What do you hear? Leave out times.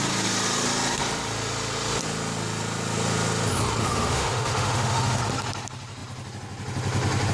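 A 2009 Kawasaki KLX250S single-cylinder four-stroke engine with a 300 cc big bore kit running cold on choke right after its first start.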